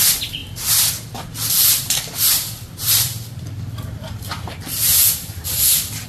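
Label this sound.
broom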